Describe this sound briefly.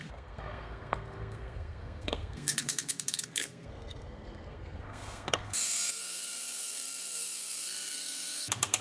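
Cordless drill working on a ceiling fan motor's metal housing.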